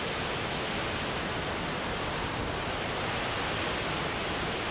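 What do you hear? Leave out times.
Waterfall pouring.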